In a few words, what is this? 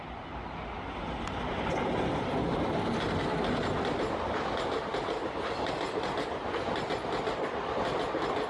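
train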